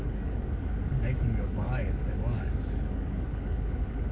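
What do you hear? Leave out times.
Steady low rumble of an idling vehicle engine, with quiet voices murmuring over it.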